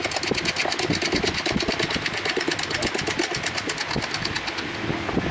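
A nut spun by hand along a threaded steel rod, making a fast, even rattle of about ten clicks a second that stops about four and a half seconds in. Light knocks of handling come with it.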